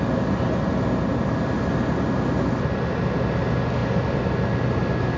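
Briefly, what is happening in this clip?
Fire trucks' diesel engines running steadily, a constant drone with a low hum and a thin high whine.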